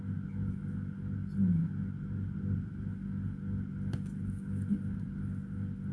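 Steady low mechanical hum, pulsing about twice a second, with a single sharp click about three and a half seconds in.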